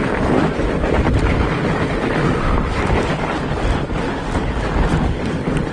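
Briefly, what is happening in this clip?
Fat bike being ridden on a trail: a continuous rough rumble from the wide tyres and the bike, with frequent knocks and rattles and wind on the microphone.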